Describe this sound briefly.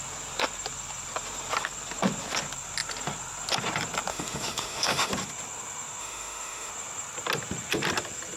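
Short clicks and knocks of rifle cartridges being taken from their box and loaded into a rifle, in irregular clusters. Insects chirp in a steady high drone behind them.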